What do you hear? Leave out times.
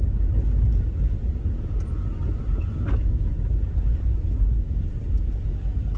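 Car driving on a rain-soaked street, heard from inside the cabin: a steady low rumble of road and engine noise.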